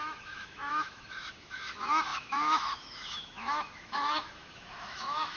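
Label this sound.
goose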